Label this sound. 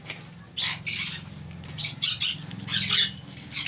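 conure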